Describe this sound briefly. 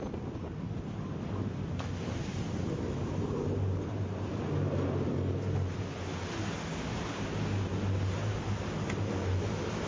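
Sport-fishing boat under way: a steady low engine drone under wind buffeting the microphone and the rush of the churning wake.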